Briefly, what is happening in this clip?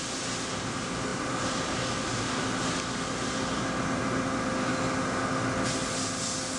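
Kitamura Mycenter 3X CNC vertical machining center running a drilling cycle, its spindle turning a small drill into a part.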